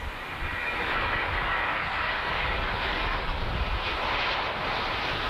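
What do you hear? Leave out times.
Boeing 787-8 Dreamliner on final approach passing low overhead: its Rolls-Royce Trent 1000 turbofans and the airframe give a loud, steady jet roar with a faint whine, holding for the whole pass.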